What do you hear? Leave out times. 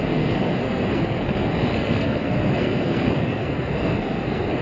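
Wind rushing over the microphone of a camera on a hang glider's boom in flight: loud, steady airflow noise, heaviest in the low end, easing briefly a few times.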